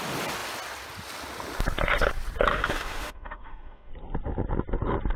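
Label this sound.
waves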